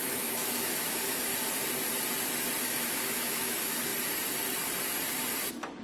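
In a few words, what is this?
air blow gun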